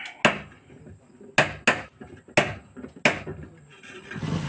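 Pliers tapping on a ceiling-fan stator, six sharp metallic knocks in an uneven rhythm, to seat it within the fan's magnet strips. Near the end a steady low hum comes in.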